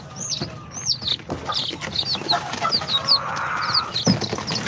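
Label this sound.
chicks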